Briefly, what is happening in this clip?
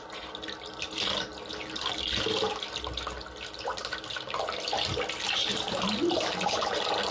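Kitchen tap running, water pouring over a wet cat and splashing into a plastic basin in the sink, rising and falling unevenly.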